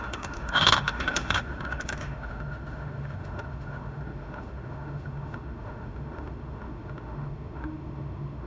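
Glass marbles clattering in the first two seconds as a marble drops through the hole of a plastic funnel bowl onto the marbles below, then a single marble rolling round and round the plastic bowl with a steady rolling sound.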